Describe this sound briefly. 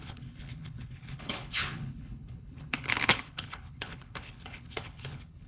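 Scattered metallic clicks and clinks with glove rustling as the pump-to-case bolts are set into the holes and threaded by hand on a GM TH400 transmission pump.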